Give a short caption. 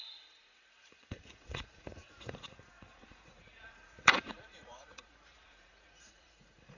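Indistinct shouting voices in a gymnasium during a wrestling bout.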